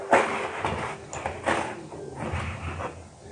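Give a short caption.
A taped parcel being opened by hand: irregular rustling and crinkling of packaging.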